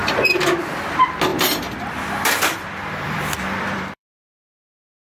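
Heavy steel lid of an offset barbecue smoker being closed, with a run of metallic knocks and scrapes. The sound cuts off abruptly about three and a half seconds in, leaving dead silence.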